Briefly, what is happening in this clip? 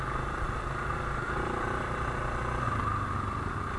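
ATV engine running steadily as the quad rolls along a dirt trail: a low drone whose pitch rises and falls a little with the throttle.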